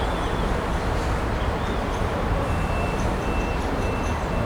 Graças, Recife - PE, República Federativa do Brasil - varanda de casa